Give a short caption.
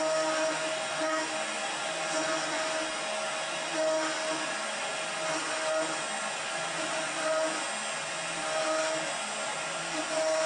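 CNC router spindle running steadily as a chamfer bit engraves characters into wood, with the Z axis repeatedly lifting and plunging.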